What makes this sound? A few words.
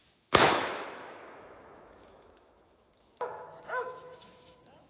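dog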